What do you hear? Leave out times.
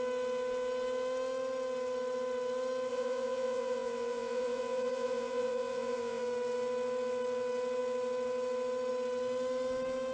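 Twin electric motors and propellers of a JJRC RC plane in flight, heard up close from the fuselage.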